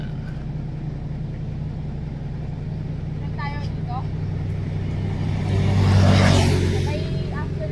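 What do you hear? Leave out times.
A vehicle passing close by on the road.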